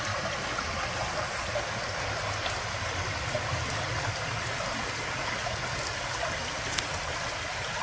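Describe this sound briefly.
Shallow creek flowing over rocks: a steady, faint rush of running water with a low rumble underneath.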